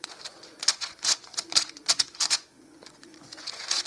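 A Moyu 5x5 speed cube being turned by hand: a quick, irregular run of plastic clicks and clacks as its layers are twisted, with a brief pause about three seconds in.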